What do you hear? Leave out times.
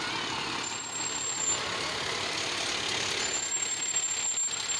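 A fire engine's diesel engine running as the pumper rolls slowly past at close range.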